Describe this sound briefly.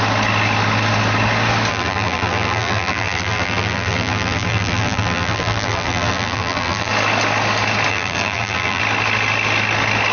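An engine running steadily at idle, with a constant low hum.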